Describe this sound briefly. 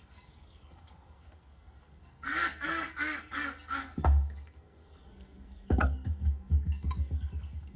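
Split firewood logs dropped into a brick tandoor oven, hitting the ash bed with three heavy thuds and clattering knocks between the last two. Just before the first thud, a bird calls in a quick run of about six notes.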